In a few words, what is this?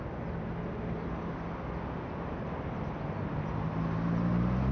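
diesel locomotive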